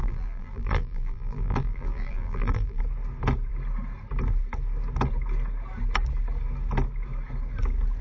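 Rowing eight (racing shell) moving fast through choppy water: a steady low rumble of rushing water and wind on the microphone. Sharp, uneven knocks and splashes sound about twice a second.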